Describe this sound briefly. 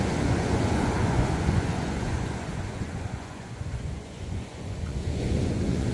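Ocean surf breaking on a sandy beach.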